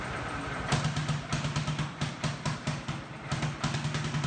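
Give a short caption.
Lanz Bulldog crawler tractor's single-cylinder two-stroke hot-bulb engine running.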